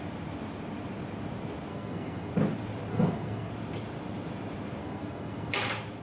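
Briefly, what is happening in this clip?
Menumaster commercial microwave oven running with a steady hum.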